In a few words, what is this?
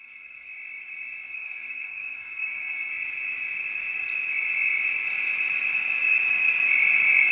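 cricket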